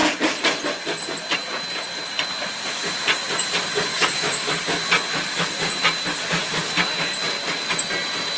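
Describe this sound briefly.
The 1881 Baldwin 2-8-0 Consolidation steam locomotive D&RGW No. 346 working hard under way, its exhaust chuffing in a steady, rapid beat.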